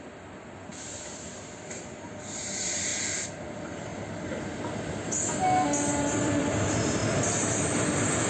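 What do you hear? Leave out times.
Train running on the track. The sound starts abruptly and builds up.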